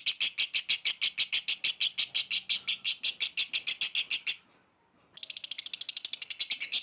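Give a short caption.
Lovebird singing its long 'ngekek' chatter: a fast, even string of shrill high notes kept up without a pause.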